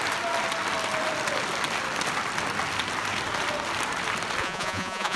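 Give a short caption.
Concert hall audience applauding: dense, steady clapping from a large crowd.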